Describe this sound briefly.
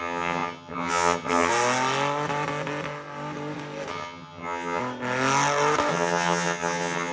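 Car doing donuts: its engine revs hard in repeated swells while the tyres spin and smoke.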